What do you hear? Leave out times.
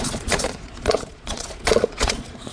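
Small dirt bike rolling along pavement with its engine not running: irregular knocks, rattles and scuffs from the bike.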